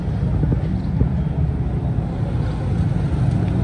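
Busy street ambience: a steady low rumble of motor traffic, with a few faint knocks.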